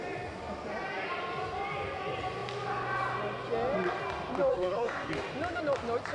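Indistinct voices talking in a large indoor sports hall, with a few short, sharp knocks near the end.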